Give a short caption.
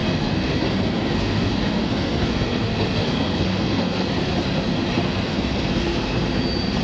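Riding freight car's steel wheels rolling on the rails, a loud, steady rumble and rattle. Several brief high wheel squeals cut through it.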